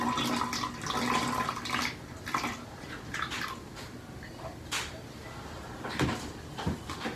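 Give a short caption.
Water poured from a plastic measuring cup into a plastic water bottle.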